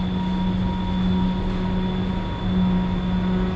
homeless people with shopping carts and pigeons in a small alley in the early afternoon
soundmap international
social ambiences/ listen to the people - in & outdoor nearfield recordings